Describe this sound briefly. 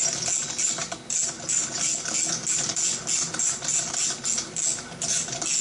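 Steering-wheel puller bolts being run down into the tapped puller holes of a Briggs & Stratton engine's flywheel.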